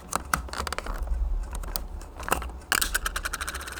Sound effects > Objects / House appliances
COMCam-Blue Snowball Microphone, CU Canon DL 9000, Focus Lens Cap, Close, Open Nicholas Judy TDC
A Canon DL-9000 focus lens cap closing and opening.
foley, focus, open, Blue-Snowball, close, cap, canon, lens, camera, lens-cap, focus-lens, dl-9000, Blue-brand